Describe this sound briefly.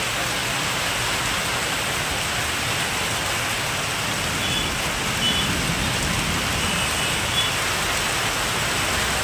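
Steady rain falling on a wet paved street.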